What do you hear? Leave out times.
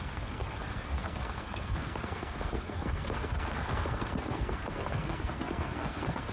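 Snow chains on a Lexus ES's front wheel clattering and crunching through packed snow as the car creeps forward, a dense irregular crackle over a low rumble.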